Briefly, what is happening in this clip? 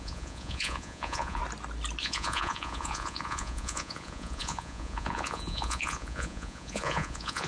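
Wet pieces of raw duck meat being handled and dropped into a stainless steel mesh strainer to drain off warm rinse water: faint, irregular wet handling noises and dripping water, with a few sharper knocks.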